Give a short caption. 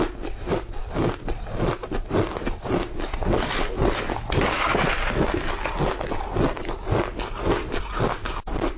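Close-miked chewing of a mouthful of crushed ice.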